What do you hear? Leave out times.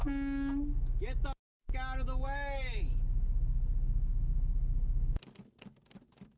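Steady low rumble of an idling truck engine heard from inside the cab.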